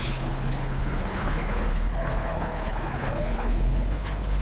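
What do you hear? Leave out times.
URSUS 914 tractor's diesel engine running under load, heard from inside the cab.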